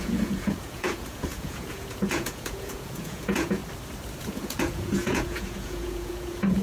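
Stretchy rubber monkey noodle toys being swung and stretched by hand: mostly quiet, with about six short sharp taps scattered through, over a faint steady hum.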